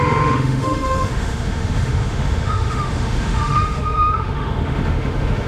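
A vehicle horn sounds, cutting off less than a second in, with a short second toot right after. Steady low engine noise from passing traffic runs underneath.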